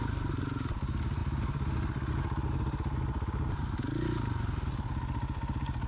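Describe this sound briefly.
KTM dirt bike engine running under the rider over rocky ground.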